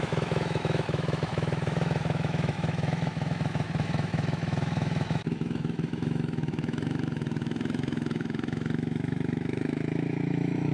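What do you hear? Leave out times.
Yamaha YFZ450 sport ATV's single-cylinder four-stroke engine idling steadily, heard close.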